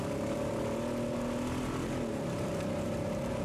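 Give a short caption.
A 2015 Honda FourTrax Foreman Rubicon 4x4 ATV's engine running steadily while riding a gravel trail, with a constant rumble.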